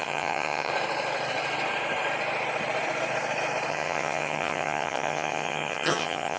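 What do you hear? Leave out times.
Electric motor and geared drivetrain of a scale RC crawler running steadily, heard through a camera mounted on its bonnet. Four sharp knocks break through as it bumps over the trail.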